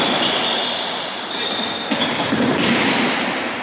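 Sports shoes squeaking and footsteps thudding on an indoor court floor during play, echoing in the hall, with several short high squeaks and a few sharper impacts about two to three seconds in.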